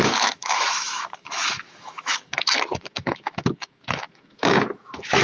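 Cardboard hobby boxes of trading cards picked up, set down and slid on a wooden tabletop: irregular scraping and rustling, with a few louder short knocks and scrapes, the loudest about four and a half seconds in and near the end.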